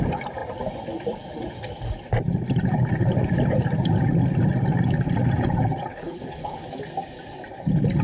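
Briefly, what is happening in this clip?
Scuba breathing through a regulator underwater.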